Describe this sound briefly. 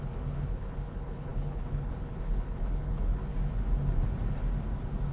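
Car cabin noise while driving on a wet road: a steady low rumble of engine and tyres.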